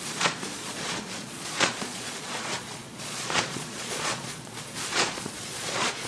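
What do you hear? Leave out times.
Bubble wrap crinkling and rustling as it is handled and pulled away from a cardboard box, with irregular sharp crackles and light knocks.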